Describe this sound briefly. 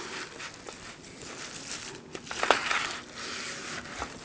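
Hands rubbing and pressing seasoning into a raw leg of lamb in a metal roasting pan: faint wet rustling and squishing.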